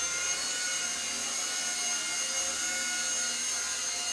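Eachine E130 electric RC helicopter hovering: its motors and spinning rotor give a steady whine that holds one pitch.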